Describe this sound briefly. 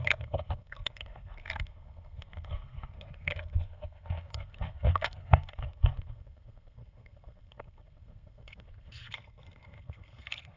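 Handling noise of a camera being dunked and held underwater: irregular knocks and scrapes over a low rumble.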